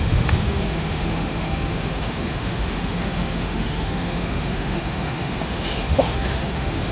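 Steady high-pitched trill of an insect, such as a cricket, over faint outdoor background noise.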